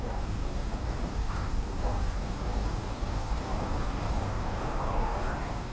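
Steady low rumbling noise with a hiss over it, swelling briefly about five seconds in.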